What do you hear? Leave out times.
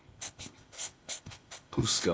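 A pen writing on a notebook page: runs of short scratching strokes in quick bunches, with brief pauses between words.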